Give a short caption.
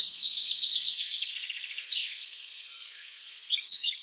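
Birds singing.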